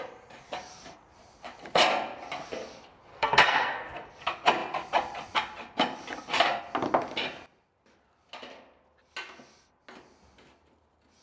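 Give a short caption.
Aviation snips cutting sheet-metal roof flashing trim: a run of irregular snips with the thin metal rattling and scraping on the bench.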